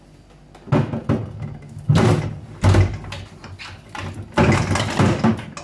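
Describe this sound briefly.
Plastic kitchen appliances, a vegetable chopper and a mixer grinder, being set down and pushed into place on a microwave's top: several clusters of knocks and clunks.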